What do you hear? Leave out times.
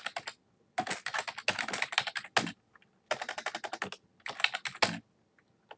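Typing on a computer keyboard.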